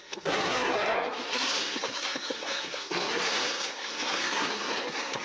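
Sharp cracks of gunfire over the rustling and crashing of people running through forest undergrowth. A cluster of cracks comes in the first half-second.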